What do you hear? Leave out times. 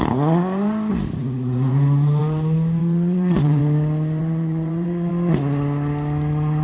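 Rally car engine revving hard as the car accelerates through the gears, the pitch climbing steadily and dropping at each upshift.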